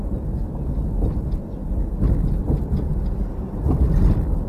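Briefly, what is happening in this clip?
Low, steady road and tyre rumble of a car driving, picked up by a dashcam inside the cabin, with a few short knocks from the road surface.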